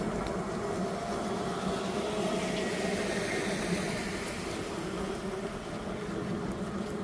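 Large truck's engine running steadily, a low even hum.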